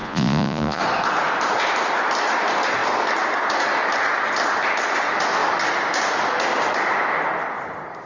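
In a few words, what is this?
table tennis ball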